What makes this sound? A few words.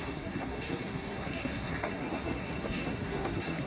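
train horn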